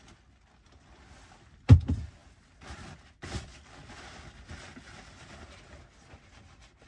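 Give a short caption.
Handling sounds of unpacking a bag and setting electrical parts down on a wooden plank table: rustling of the bag and packaging, with scattered knocks and clicks as objects are put down.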